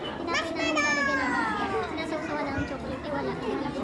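A young child's high voice gives a brief rising sound, then a long call that falls in pitch about a second in, over the busy chatter of a crowded dining hall.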